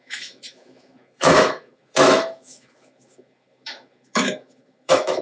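Two sharp knocks against a metal cake pan full of batter, about a second and a half and two seconds in, the second leaving a short metallic ring. A few lighter knocks follow near the end.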